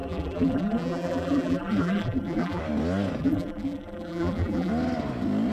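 Beta 250 RR two-stroke dirt bike engine revving up and down in repeated short throttle blips as it crawls at low speed over rocks and roots.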